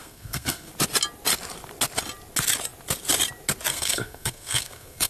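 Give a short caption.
Hand tools striking stone and earth while digging.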